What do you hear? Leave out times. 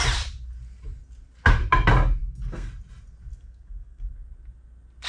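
Handheld cordless drill boring into a wooden strip: short trigger blips.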